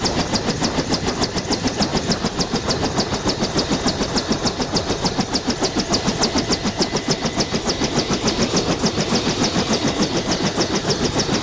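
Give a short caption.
Bell UH-1 Huey helicopter running on the ground with its rotor turning: a rapid, even blade beat over a steady turbine whine.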